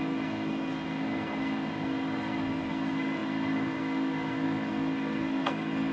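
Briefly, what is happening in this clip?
Inside the cabin of a Boeing 767-300ER climbing out after take-off: its General Electric CF6-80C2 turbofan engines run at climb power with a steady drone and a high fan whine.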